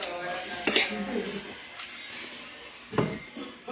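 Spoon clinking against a plate while eating, with sharp clinks about a second in and a heavier knock near the end.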